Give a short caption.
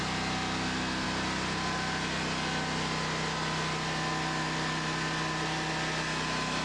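Liquid-cooled engine of a Toro Z Master zero-turn mower running steadily at an even pitch.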